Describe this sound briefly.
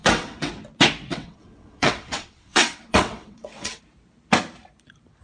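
A quick run of about a dozen sharp bangs or pops, spaced unevenly, with short quiet gaps between them.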